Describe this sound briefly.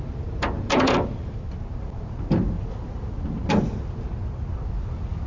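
Knocks and clunks against a jon boat's hull.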